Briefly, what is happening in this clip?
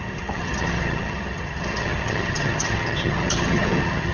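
A few scattered sharp clicks and taps of small plastic parts being handled as a battery is fitted into a pet collar tag, over a steady low electrical hum.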